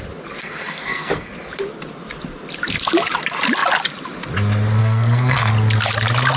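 A hooked fish splashing at the water's surface beside the boat as it is played in, in two bouts of splashing. A low steady hum comes in about four and a half seconds in and shifts pitch in small steps.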